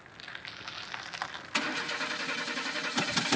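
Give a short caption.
Small Fiat hatchback driving up and pulling to a stop.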